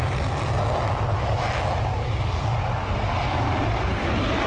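Dassault Rafale's twin Snecma M88 turbofan engines running at full afterburner on the takeoff roll: a loud, steady, deep jet noise.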